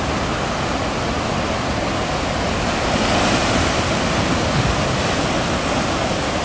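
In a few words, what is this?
ocean waves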